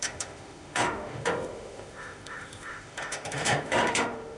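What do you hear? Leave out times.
Plastic liner and steel door of a locking mailbox being handled: a series of sharp clacks and metal knocks, several with a brief ring.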